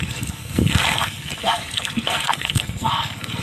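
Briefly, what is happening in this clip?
Hands and a woven bamboo scoop basket splashing and sloshing through shallow muddy water in a ditch, in irregular slaps and splashes.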